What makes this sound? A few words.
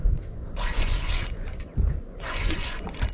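fishing reel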